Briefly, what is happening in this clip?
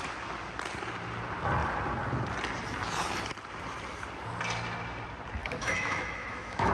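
Ice hockey goalie's skate blades and leg pads scraping and sliding across the ice in a few pushes, with sharp clicks of equipment and stick on the ice.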